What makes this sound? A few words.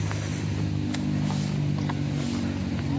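engine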